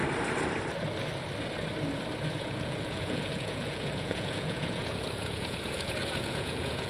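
Road roller's engine running as its steel drum rolls over rows of glass liquor bottles, with a dense crackle of glass being crushed.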